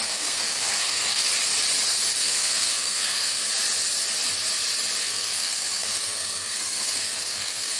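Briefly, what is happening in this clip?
Whole jujubes sizzling steadily in hot oil in a steel kadai as they are stirred with a spatula.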